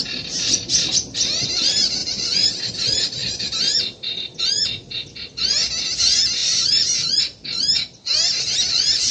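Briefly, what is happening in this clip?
Bird-call recording of noisy sogon calls played from an MP3 player as a trapping lure: a dense, rapid chatter of short high chirps that keeps on without a break.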